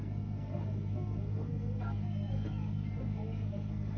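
Tourist road train's engine running with a steady low drone, heard from inside one of its open carriages, with passengers' voices over it.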